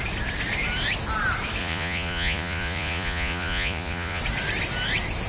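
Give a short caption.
Insects calling: a steady high-pitched drone and a fast, regular cricket-like pulsing, over many short falling chirps that repeat irregularly throughout.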